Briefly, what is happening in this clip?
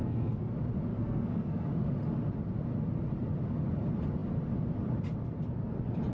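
Steady low rumble of airliner cabin noise in flight aboard an Airbus A350-900, the sound of engines and airflow, with a few faint clicks scattered through it.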